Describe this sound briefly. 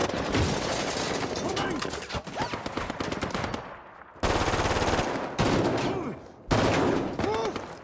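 Automatic assault-rifle fire from several guns in rapid, overlapping volleys.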